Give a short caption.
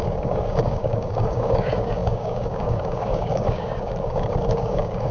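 Muffled, steady rumble of wind and tyres on a gravel and dirt trail, picked up by a mountain bike's action-camera microphone while riding.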